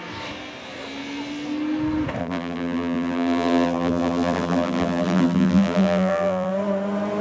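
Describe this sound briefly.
Rally cars passing one after another, engines revving hard with their pitch rising and falling through gear changes.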